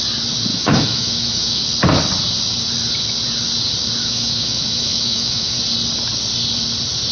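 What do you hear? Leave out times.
Crickets chirping in a steady chorus at dusk, over a low steady hum.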